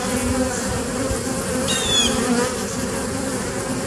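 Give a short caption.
Honeybees buzzing steadily as they fly in and out at the entrance of a nucleus hive.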